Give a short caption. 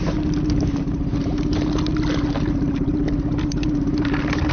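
Fishing boat's engine running steadily with a constant low hum, with scattered small knocks and splashes of water against the boat.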